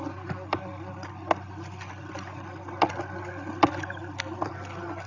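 Barn owl nest box: a handful of sharp clicks and knocks as the owlets shift about on the nest floor and against the wood, over a steady low hum.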